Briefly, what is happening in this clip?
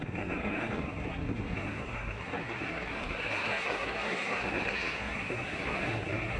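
Steady wind buffeting the microphone over the rush of waves, aboard a sailing ketch under way at sea.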